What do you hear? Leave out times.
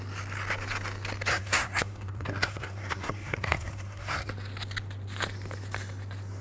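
Wet-sanding paper being handled and fitted into a small hand sanding block, with scattered rustles and taps.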